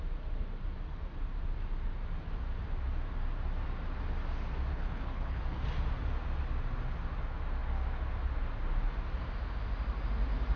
drunken homeless man at tram station uttering single vowels while tram arrives
soundmap d: social ambiences/ listen to the people - in & outdoor nearfield recordings